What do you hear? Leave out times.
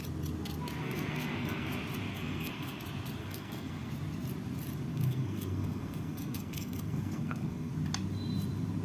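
A flat bristle brush swept over a battery charger's printed circuit board.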